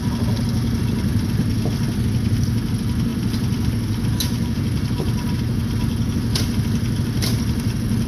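Small outboard motor idling steadily, with a few light knocks from about halfway through.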